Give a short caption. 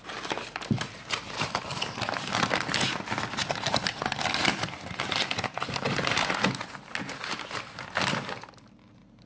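Yellow courier mailer crinkling and rustling as it is handled and opened by hand.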